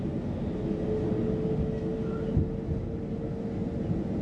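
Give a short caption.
Stockholm Metro C20 train running at speed, heard from inside the carriage: a steady rumble of wheels on track.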